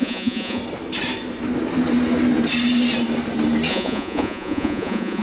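A train running on rails, with high wheel squeal and noisy surges every second or so over a steady low tone.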